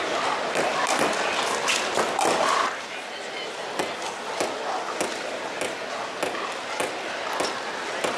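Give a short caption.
A pickleball bounced over and over on a hard indoor court before a serve.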